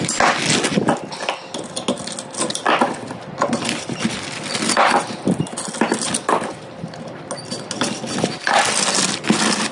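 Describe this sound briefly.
Irregular metallic clinks and knocks of hand tools on a three-phase electric motor's stator while the burnt copper winding is removed.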